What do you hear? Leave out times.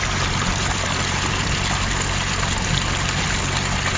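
Water gushing from a pipe outlet into a concrete irrigation basin: a steady rush and splash of water, with a low steady hum underneath.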